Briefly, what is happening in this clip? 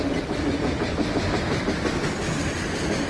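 Freight train of autorack cars and boxcars rolling steadily past close by: a continuous rumble of steel wheels on the rails.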